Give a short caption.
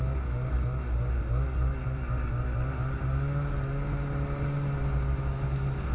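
Ski-Doo 800 E-TEC two-stroke snowmobile engine running while riding over snow.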